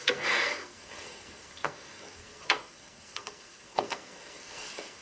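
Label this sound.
stick tapping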